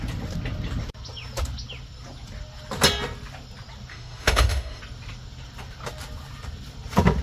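Chickens clucking: a few short, separate calls, the loudest about three, four and a half and seven seconds in. A low rumble in the first second cuts off abruptly.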